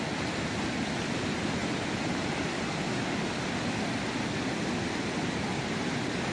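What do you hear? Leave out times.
Mountain stream rushing steadily over rocks.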